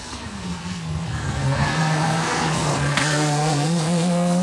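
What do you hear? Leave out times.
Lancia Delta S4 Group B rally car's supercharged and turbocharged four-cylinder engine accelerating hard, its pitch climbing through the gears.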